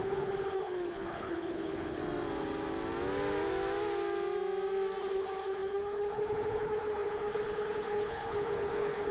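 NightHawk 250 racing quadcopter on a 3S battery: its four brushless motors and propellers whine, heard close up from the onboard camera. The pitch wavers and splits around three and a half seconds in as the throttle changes, then holds steadier and a little higher.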